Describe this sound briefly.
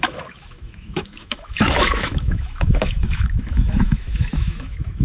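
Small wooden canoes moving on the water: irregular splashing and sloshing with a few short wooden knocks, over a low rumble of wind on the microphone.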